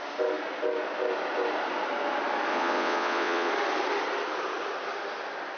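Electric passenger train on the Northeast Corridor sounding its horn: four quick short toots, then a longer held blast, over the rising rush and clatter of the train, which peaks about halfway through and then fades.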